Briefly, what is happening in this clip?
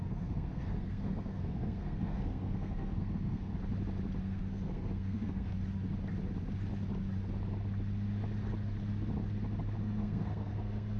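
Onboard sound of an off-road utility vehicle's engine running steadily at trail-cruising speed over a dirt track.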